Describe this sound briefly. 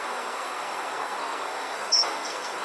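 Hummingbirds chipping: dozens of short, high chips scattered irregularly, some with a quick downward slur, over a steady background hiss.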